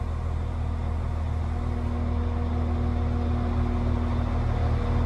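Class 196 diesel multiple unit standing with its diesel engines idling: a steady low hum with a constant drone, slowly growing a little louder.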